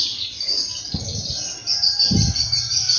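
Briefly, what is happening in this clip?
Insects chirping steadily.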